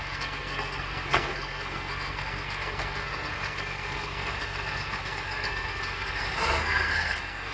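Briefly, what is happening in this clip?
Heavy diesel engine of a mining haul truck running steadily at idle.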